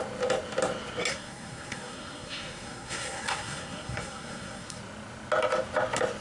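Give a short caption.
Screwdriver backing out the small screws of an MFJ-9420 transceiver's sheet-metal case, with scattered light clicks and taps of the tool, screws and case.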